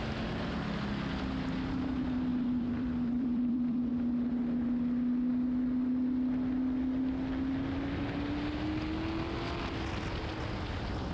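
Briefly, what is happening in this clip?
Open-wheel race car's engine heard onboard at speed, holding a steady note.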